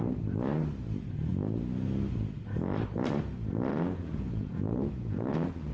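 Toyota 4Runner engine blipped through a new custom external exhaust run up the body: about eight short revs, each rising and falling back to idle, then settling into a steady idle near the end.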